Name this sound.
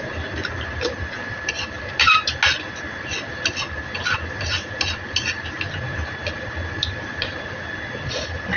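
cutlery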